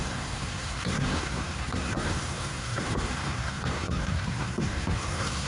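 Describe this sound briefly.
Diced potatoes, peas, carrots and meat frying in butter and pepper paste in a stainless steel pot, a steady sizzle.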